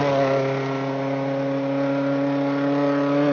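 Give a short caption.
1961 Volvo 122S rally car's four-cylinder engine revving hard under load.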